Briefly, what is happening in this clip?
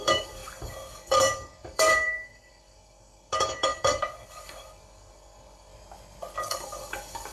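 A metal spoon clinks against metal bowls.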